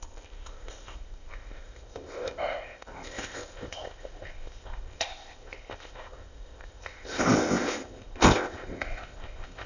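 Cold buckwheat noodles (naengmyeon) being slurped in a few noisy pulls, the loudest a little past the middle, with light clinks of chopsticks against a metal bowl.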